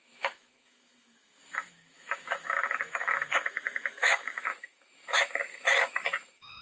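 Paper towel rubbed hard over a wooden telephone casing, working a liquid finish into the wood. First a couple of single swipes, then a fast run of scratchy back-and-forth strokes, then a few stronger swipes near the end.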